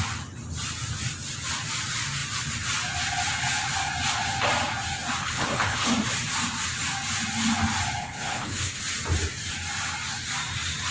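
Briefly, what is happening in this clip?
Whiteboard eraser rubbing over a whiteboard in quick, even back-and-forth strokes, wiping off marker writing.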